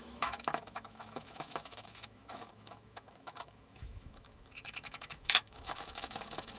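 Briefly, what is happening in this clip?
Steel parts clank and knock in a workshop.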